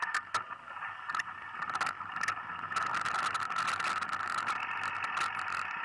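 Mountain bike riding down a rough dirt trail: frequent sharp knocks and rattles from the bike over the bumps, over a steady high-pitched buzz.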